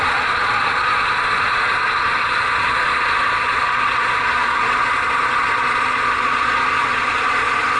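HO-scale Märklin model train running past: a steady rolling and motor noise of wheels on the track, even in level throughout.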